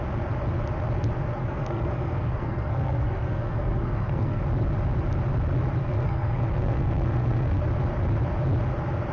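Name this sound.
rumble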